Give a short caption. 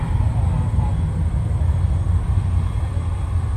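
Boeing 737-800's CFM56-7B turbofan engines at take-off thrust: a loud low rumble with a steady whine, easing off gradually as the jet climbs away.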